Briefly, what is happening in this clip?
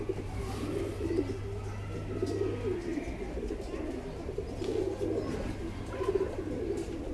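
Domestic highflyer tumbler pigeons cooing, one soft low call after another with no break, the calls overlapping. A steady low hum sits beneath, on and off.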